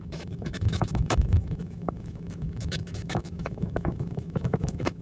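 Drawing sticks scratching on paper, charcoal and then a coloured stick, in quick irregular strokes with many small ticks and taps against the paper and tabletop.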